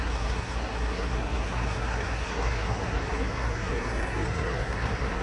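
Hino Dutro truck's diesel engine idling steadily: a constant low rumble under an even hiss, with the cab air conditioning running cold enough to fog the outside of the glass.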